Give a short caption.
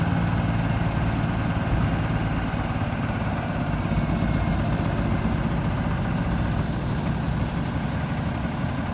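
Diesel engine of a 2009 Freightliner Business Class M2 dump/plow truck idling steadily while the raised dump body is lowered.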